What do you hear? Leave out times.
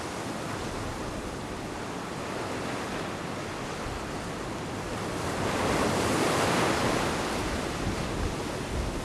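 Sea waves breaking and washing up a sandy beach among rocks.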